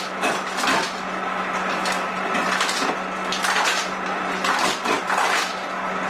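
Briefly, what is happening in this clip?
Whirlpool WRS588FIHZ refrigerator door dispenser dropping cubed ice into a cup: a steady, dense clatter of cubes tumbling down the chute and knocking into the cup, over a steady motor hum.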